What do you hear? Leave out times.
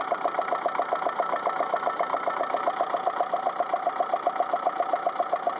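Ferguson TEF-20 tractor's four-cylinder diesel engine running with a steady, even pulse while misfiring on three cylinders: number three is dead, which the owner puts down to its injector nozzle.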